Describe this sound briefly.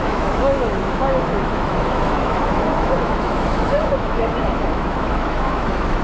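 Steady city street traffic: cars passing on a wet road, with passers-by talking.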